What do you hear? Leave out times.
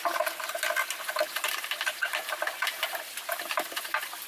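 Wet cloth wiping and rubbing the plastic liner inside a refrigerator: irregular light taps and patter mixed with short squeaks, continuing throughout.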